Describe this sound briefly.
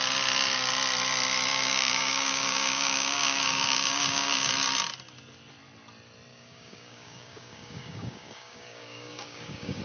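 A power tool driving a Multifix 125 screw-in footing runs in several stretches with pauses between. Its pitch climbs as the motor spins up at each start.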